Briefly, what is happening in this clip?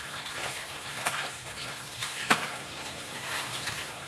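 Water sloshing and splashing in plastic tubs as halves of brined napa cabbage are rinsed by hand, in their third wash for kimchi, with irregular sharp splashes over a steady low hum.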